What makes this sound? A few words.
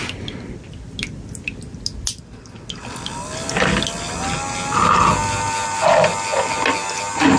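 plating machine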